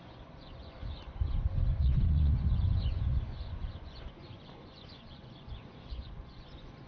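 Small birds chirping over and over at a cattle feedlot, with a louder low rumble of about two seconds beginning a second in.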